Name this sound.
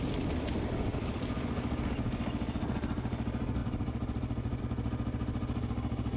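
ATV engine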